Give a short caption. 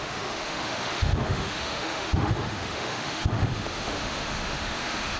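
Jet-powered drag car at the starting line, its turbine giving a loud steady roar.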